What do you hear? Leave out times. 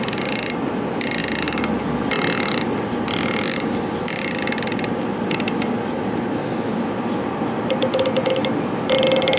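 Turret on a Tangent Theta 5-25 riflescope being dialed, giving runs of crisp, positive detent clicks in several short bursts with pauses between.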